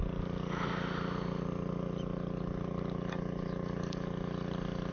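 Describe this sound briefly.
A steady, unchanging motor hum runs throughout.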